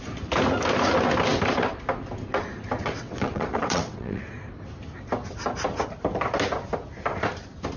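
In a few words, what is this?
bamboo tray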